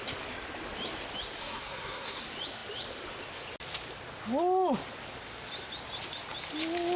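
Forest ambience: a steady high-pitched insect tone, two runs of quick bird chirps, and two short hoot-like calls that rise then fall in pitch. The first call, about four and a half seconds in, is the loudest sound; the second comes near the end.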